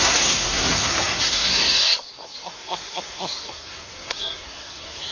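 Loud crashing and clattering, the tent being knocked down, that cuts off suddenly about two seconds in, with a short warbling squeak from Sweep's squeaker voice just before the cut. After that there is a quiet outdoor background with a few bird chirps.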